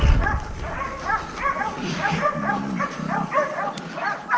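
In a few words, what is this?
dog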